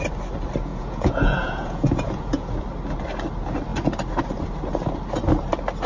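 Rummaging through overhead storage: irregular light knocks and clatter of items being shifted around while searching for a knife.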